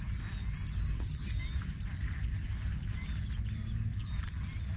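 Wildlife chirping in a flooded field: a run of short, high-pitched calls repeating about two to three times a second, over a steady low rumble of wind on the microphone.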